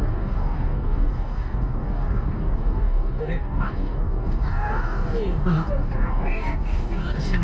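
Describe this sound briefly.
Steady road and tyre noise of a car at highway speed, heard from inside the cabin, with a low rumble that holds an even level throughout.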